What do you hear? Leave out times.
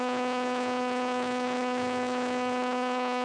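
Electric motor and propeller of a ParkZone T-28 Trojan RC plane, heard close up from on board, running at a steady high whine.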